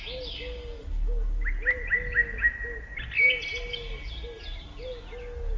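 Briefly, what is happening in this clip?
Several wild birds singing: bursts of quick high chirps and trills.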